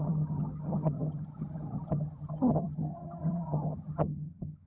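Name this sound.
canoe paddling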